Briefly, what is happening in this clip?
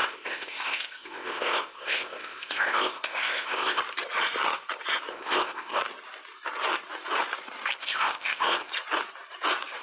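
Crunchy foam ice coated in matcha powder being bitten and chewed right at a lapel microphone.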